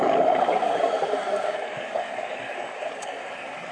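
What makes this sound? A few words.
scuba bubbles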